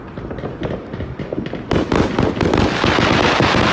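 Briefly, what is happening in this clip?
Fireworks going off.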